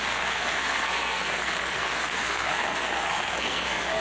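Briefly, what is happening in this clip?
A concert audience applauding steadily, with scattered cheers.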